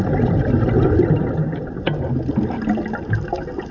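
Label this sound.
scuba breathing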